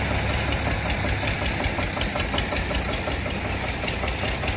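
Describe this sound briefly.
Diesel tractor engines running under heavy load in a tug-of-war, a steady low thrum of fast firing knocks. The sound changes abruptly a few times.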